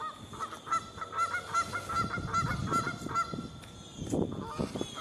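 Canada geese honking: a quick run of repeated honks, then a few more scattered honks near the end.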